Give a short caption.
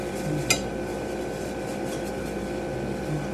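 Steady low room hum.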